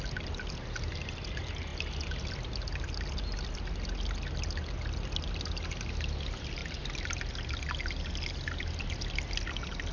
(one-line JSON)
{"title": "river Mura, near Trate - tiny stream, fern seeds ...", "date": "2015-06-20 10:55:00", "description": "several tiny streams of water flows into the river through undergrowth with beautiful fern (summer solstice time), miniature curved sand dunes allover", "latitude": "46.70", "longitude": "15.78", "altitude": "239", "timezone": "Europe/Ljubljana"}